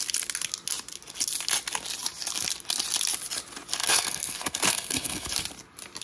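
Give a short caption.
Plastic wrapper of a basketball trading-card pack being torn open and crinkled.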